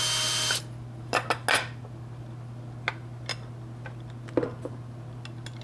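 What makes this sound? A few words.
cordless drill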